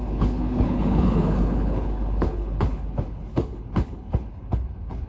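Class 185 diesel multiple unit running into the platform, a low rumble with its wheels clicking over rail joints and points, two to three clicks a second in the second half.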